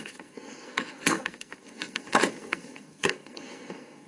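Steel vernier caliper being handled, its sliding jaw opened wider: several light clicks and taps at irregular intervals, the loudest two near the end.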